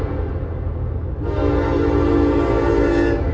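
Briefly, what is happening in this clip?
Union Pacific freight train at a grade crossing.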